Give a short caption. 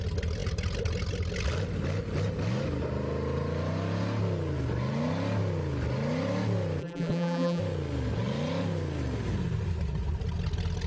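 Fuel-injected 5.7-litre Vortec V8 marine engine running on a test stand: it idles.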